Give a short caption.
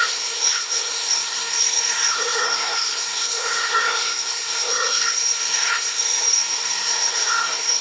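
Handheld electric angle grinder running steadily with a high whine, grinding and sanding into carved wood. Its pitch sags briefly a few times as it is pressed into the work.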